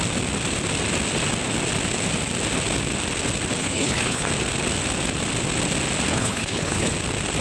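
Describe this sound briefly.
Light aircraft in steady cruise flight: a Tecnam P2002 Sierra's engine and propeller drone under a rush of airflow past a camera mounted beneath the wing, with a thin, steady high whine over it.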